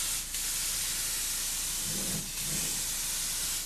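Gravity-feed paint spray gun hissing steadily as compressed air sprays a coat of paint, with a few brief slight dips in the hiss.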